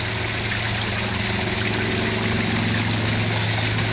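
Steady rush of running water with a constant low hum beneath it.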